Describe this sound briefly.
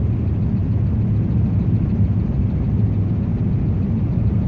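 Helicopter engine and rotor noise heard from inside the cabin: a steady, deep drone.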